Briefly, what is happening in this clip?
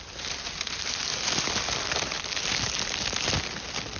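Close rustling and crunching of dry leaf litter and grass, swelling and fading several times as a hand works among porcini mushrooms to pick them.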